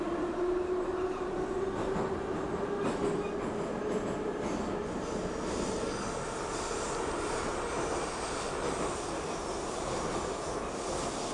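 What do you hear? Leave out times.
Moscow metro train heard from inside the passenger car.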